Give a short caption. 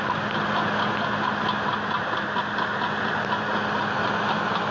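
Heavy-equipment diesel engine running steadily, with a fast, even clatter over a constant low hum.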